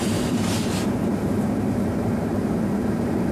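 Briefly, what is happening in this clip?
Steady road and engine noise from a Suzuki Hustler kei car on the move, a low even hum.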